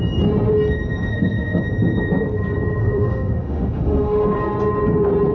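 Historic tram running along its track with a steady rattling rumble, its steel wheels squealing in long, steady high tones that come and go.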